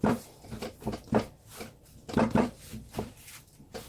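Irregular wooden knocks and thuds from a wooden board shifting on the counter while bread dough is rolled into logs by hand, about seven in all, the loudest a pair around the middle.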